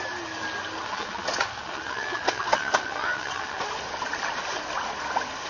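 Shallow stream water running and splashing steadily, with faint voices in the background.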